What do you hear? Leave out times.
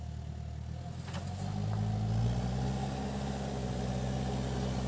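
Case 580 Super M backhoe loader's diesel engine working as the loader pushes soil with its front bucket.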